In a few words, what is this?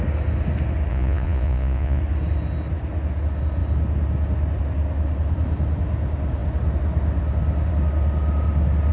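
diesel locomotive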